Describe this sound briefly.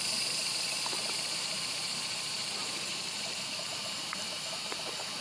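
Steady, high-pitched chorus of insects buzzing and trilling.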